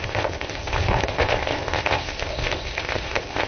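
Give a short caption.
Light rain pattering: scattered, irregular soft ticks and taps over a faint low rumble.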